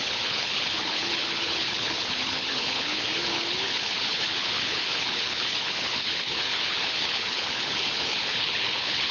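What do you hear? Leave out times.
Heavy rain pouring down: a steady, unbroken hiss of rain falling on the yard and the wet porch tiles.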